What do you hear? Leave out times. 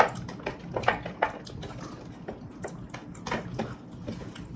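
Close-up eating sounds of people eating mutton biryani by hand: irregular wet chewing and lip smacks, with a few sharper smacks, over a faint steady hum.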